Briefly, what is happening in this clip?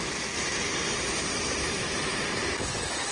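Jet engines of a small twin-engine business jet taxiing: a steady rush with a high whine that glides in pitch.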